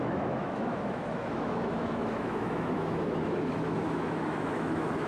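Loud, steady roar of an F-35 fighter jet's single turbofan engine, with a steady low hum coming in under the rushing noise about two and a half seconds in.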